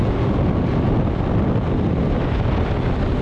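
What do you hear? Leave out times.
Racing go-kart's motor heard onboard through a lap, its pitch rising and falling as the kart speeds up down the straights and slows for corners, with a steady rush of noise over it.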